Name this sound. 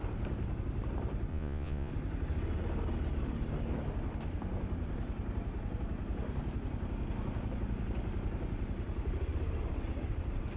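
motorcycle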